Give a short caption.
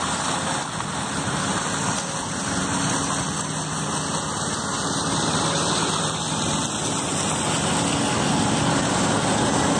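Walk-behind concrete power trowel with a small petrol engine running steadily as its rotating blades smooth fresh concrete, a continuous engine hum.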